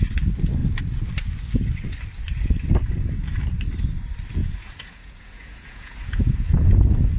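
Radio-controlled D6T bulldozer on 3D-printed plastic tracks crawling through mud and pushing a rock, with a low rumble and scattered clicks. The rumble drops away for about a second and a half past the middle, then comes back louder.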